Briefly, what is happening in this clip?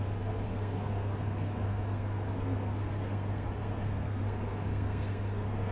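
Steady low hum with an even hiss inside a London Eye capsule, typical of the capsule's air-conditioning unit running.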